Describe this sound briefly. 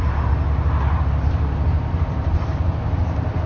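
Scania N94UD East Lancs OmniDekka double-decker bus on the move, heard from inside the passenger saloon: a steady low diesel engine drone with road noise.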